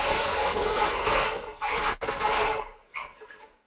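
Elevator car run at full speed down the shaft into the pit buffer during a five-year buffer test, its safeties jumpered out. It makes a loud rushing, rattling crash with a steady whine in it and a sharp knock about two seconds in, then dies away near the end. It sounds really bad.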